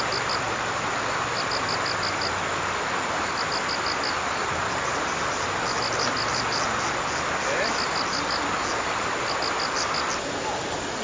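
Insects chirping in short trills of about five quick pulses, repeated every second or so, over a steady high-pitched insect drone and outdoor hiss. The chirping stops abruptly about nine and a half seconds in, leaving the steady drone.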